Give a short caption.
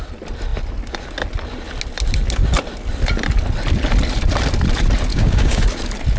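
Mountain bike riding over rocky singletrack: tyres crunching over rock and dirt, with many sharp rattles and knocks as the bike jolts over bumps.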